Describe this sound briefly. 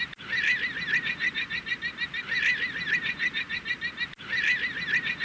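Llama calling.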